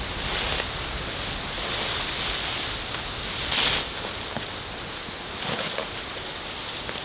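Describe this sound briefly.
Steady rain.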